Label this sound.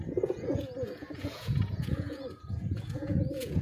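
pigeon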